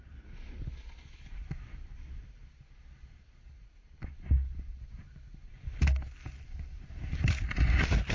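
Wind buffeting an action camera's microphone and snow hissing as a rider descends a slope that fractures into a slab avalanche. Two thumps come about halfway through and a couple of seconds later, then a loud, rough rushing noise takes over for the last two seconds.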